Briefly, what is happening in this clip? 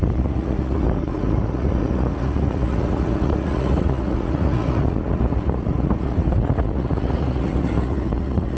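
Steady road-traffic noise: vehicle engines running and tyres on the road.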